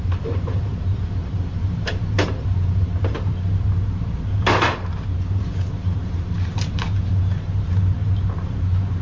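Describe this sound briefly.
A boxed 26-piece hand tool set unpacked: scattered clicks, knocks and light clatter as the case is slid from its cardboard sleeve, the red metal case is opened and its sockets and tools are handled.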